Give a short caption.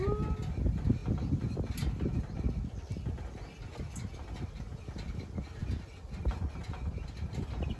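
Wind buffeting the microphone.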